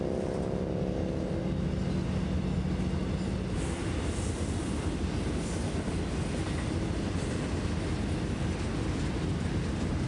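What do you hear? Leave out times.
Freight train of container and trailer well cars rolling past, a steady loud rumble with wheels clacking over the rail joints.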